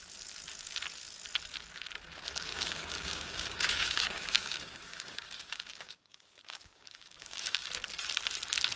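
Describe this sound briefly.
Rushing, crackling flight noise from an FPV quadcopter, with its motors and wind on the onboard camera's microphone.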